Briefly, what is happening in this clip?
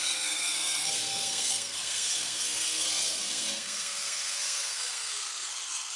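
Hand-held electric grinder working on metal: a loud, steady abrasive hiss over the motor's tone, with a few brief breaks in contact.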